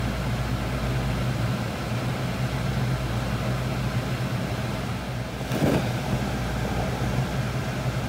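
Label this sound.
room tone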